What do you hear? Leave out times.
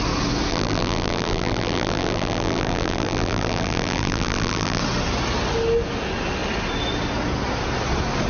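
Busy road traffic, with double-decker buses passing close by.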